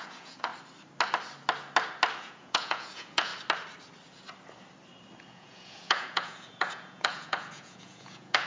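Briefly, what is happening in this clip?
Writing: a pen or marker making a quick, irregular series of sharp taps and short scratches, with brief pauses, over a faint steady low hum.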